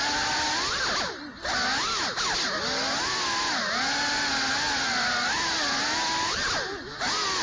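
GEPRC CineLog35 cinewhoop's four brushless motors and ducted propellers whining as it flies, the pitch rising and falling constantly with the throttle. The whine drops away briefly about a second in and twice near the end as the throttle is cut.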